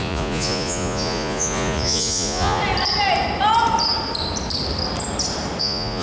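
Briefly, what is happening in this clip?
Basketball shoes squeaking again and again on a hardwood gym floor during play, with players' shouts and a ball bouncing, all echoing in a large hall.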